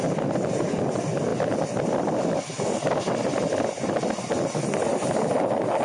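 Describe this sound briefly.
Passenger train cars running at speed, heard from an open window: a steady loud rush of wheels on rail and air, with fine rapid clicking.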